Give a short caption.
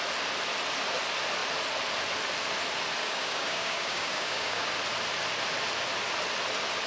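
Steady rushing of a shallow stream.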